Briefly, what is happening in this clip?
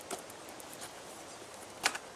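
Scattered clicks and knocks from a roof-rack snowboard carrier being handled and its clamp worked by hand.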